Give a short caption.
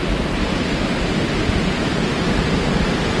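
Steady hiss with a low rumble: wind blowing across the action camera's microphone.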